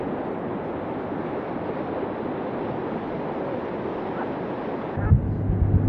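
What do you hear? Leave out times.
Rushing water of a mountain stream pouring over rocks.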